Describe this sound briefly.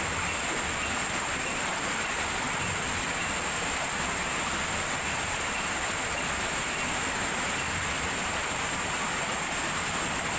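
Forest ambience of insects droning steadily at a high pitch.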